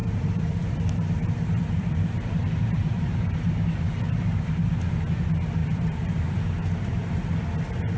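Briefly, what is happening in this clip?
John Deere S690 combine harvesters running while cutting wheat: a steady, loud, low machinery rumble of engine and threshing works, with a faint whine on top.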